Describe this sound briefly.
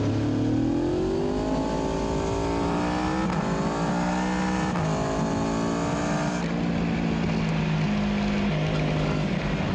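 Aprilia Tuono sport-bike engines under hard acceleration, the revs climbing and stepping with each gear change, in three runs. Heavy wind and road noise on the bike-mounted microphone.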